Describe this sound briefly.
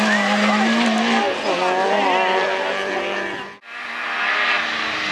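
Rally cars being driven hard on a tarmac stage, the engines revving up and dropping back again and again through gear changes and braking. Several separate passes follow one another, each breaking off abruptly.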